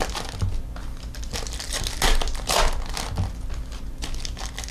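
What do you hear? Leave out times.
Foil trading-card packs being torn open one after another, the wrappers crinkling.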